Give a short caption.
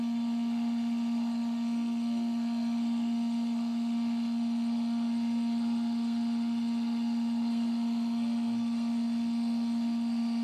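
Parkside PHLGA 20 Li-A1 cordless heat gun running on its 550 °C setting while shrinking heat-shrink tubing.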